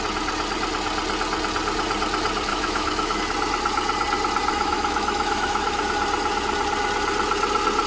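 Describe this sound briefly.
A cold 2005 Subaru Impreza's 2.5-litre EJ25 flat-four engine idling with a fast, even knocking: piston slap, the pistons rocking against the cylinder walls while the engine is cold.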